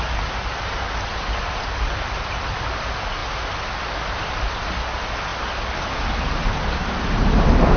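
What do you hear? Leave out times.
Steady rain falling.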